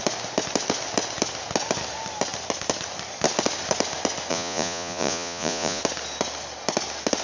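Fireworks going off in a rapid string of sharp bangs, about three or four a second, as gold shells burst overhead. The bangs stop a little before the end.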